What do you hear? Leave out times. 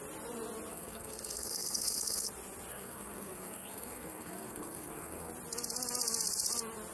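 Summer meadow insects.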